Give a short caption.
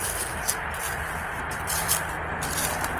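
Footsteps crunching through dry grass and fallen leaves, with irregular small crackles.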